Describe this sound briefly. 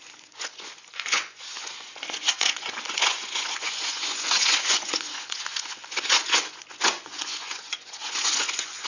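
Paper mailing envelope being torn open by hand and its taped wrapping crinkled and pulled off the item inside: a continuous crackling rustle with many sharp tears.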